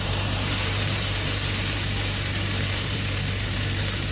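Oat-and-banana pancake batter sizzling steadily in a hot non-stick frying pan, just poured in, with a steady low hum underneath.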